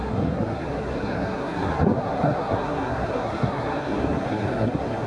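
Wind blowing across the microphone: a steady rushing noise with a few low gusts.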